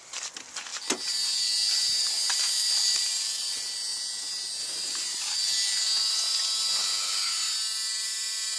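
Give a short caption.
Scattered light taps.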